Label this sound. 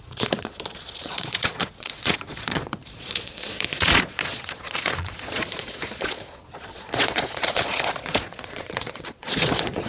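packaging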